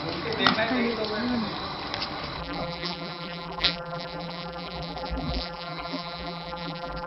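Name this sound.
voices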